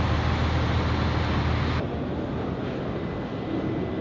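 A bus engine idling, a steady low hum under outdoor traffic noise; about two seconds in it cuts abruptly to the quieter hum of a large airport terminal hall.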